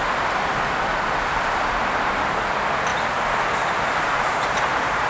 Husův kámen, Jižní spojka, Praha, Czechia - Friday Afternoon traffic on the Prague Ring Bypass
From the high vantage point of Husův Kamen (near Slatiny), I record the oceanic roar of the late Friday afternoon traffic on the main urban ring bypass (městský okruh) of Prague.
Praha, Česká republika